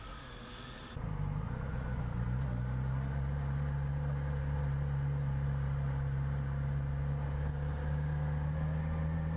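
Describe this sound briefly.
Motorcycle engine running at a fairly steady speed while riding, with wind noise.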